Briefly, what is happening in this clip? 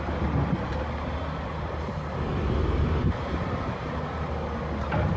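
Caterpillar 330C hydraulic excavator's diesel engine running, its note rising and falling under hydraulic load as it digs.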